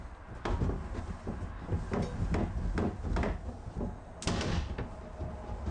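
Rag being rubbed hard over a plastic portable-toilet seat and rim: a run of irregular knocks and scrubbing against the plastic, with one louder knock about four seconds in.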